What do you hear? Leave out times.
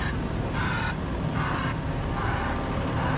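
Heavy diesel truck engines idling, a steady low rumble.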